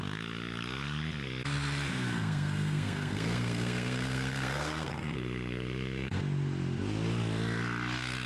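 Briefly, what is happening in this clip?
Pit bike engine revving up and backing off over and over as the bike laps a dirt track.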